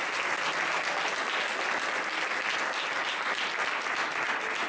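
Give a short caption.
Audience applauding steadily, a dense patter of many hands clapping at an even level.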